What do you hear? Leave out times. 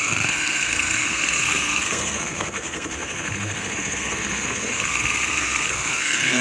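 A small motor whirring steadily.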